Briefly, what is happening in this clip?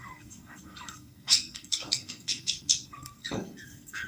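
Ghee melting in a hot nonstick frying pan: faint crackling and spitting over a low steady hum.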